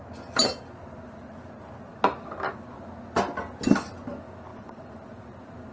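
Cookware and utensils clinking and clanking as they are put into a kitchen sink already holding metal pots and a glass: about six sharp knocks, the first about half a second in and the last about three and a half seconds in.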